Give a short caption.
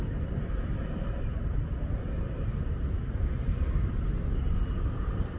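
Street traffic: a steady rumble of passing vehicles.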